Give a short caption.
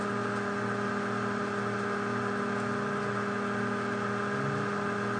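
A steady hum with several fixed tones runs throughout.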